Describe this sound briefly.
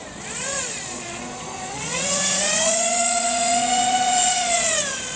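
Radio-controlled airboat's motor and air propeller whining, throttled up and down in four quick blips.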